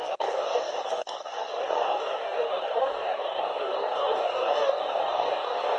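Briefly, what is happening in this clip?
Midland weather radio's speaker hissing with static while tuned to 162.500 MHz, a weak, barely received NOAA Weather Radio signal.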